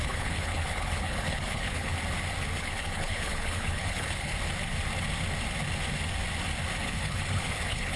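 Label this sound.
car engine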